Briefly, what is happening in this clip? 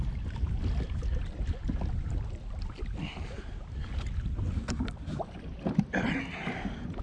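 Wind buffeting the microphone over water slapping at the hull, with short sharp splashes as a large northern pike thrashes beside the boat while it is landed by hand.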